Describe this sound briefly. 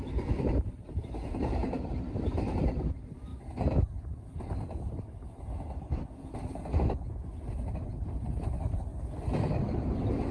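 Double-stack container freight train's well cars rolling past close by, the wheels clattering on the rails in a repeating beat.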